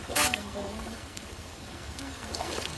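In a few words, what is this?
electrofishing rod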